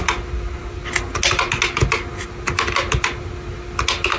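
Keys of a desk calculator with round keycaps being pressed to add up a column of figures: quick clicks in short irregular runs.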